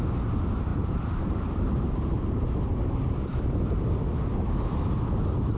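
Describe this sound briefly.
A car driving at road speed: a steady rush of tyre and wind noise.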